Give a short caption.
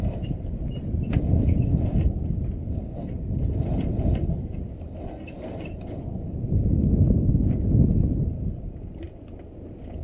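Irregular metallic clicks and rattles from a sailboat's roller furler drum being worked by hand to free a jammed furling line, over a steady rush of wind and sea that swells and fades.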